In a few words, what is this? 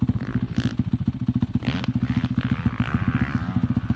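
dirt bike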